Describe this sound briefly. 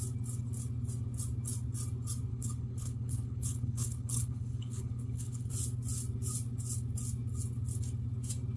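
Rex Ambassador adjustable safety razor with a Gillette 7 O'Clock Black blade scraping through lathered stubble in many short, repeated strokes.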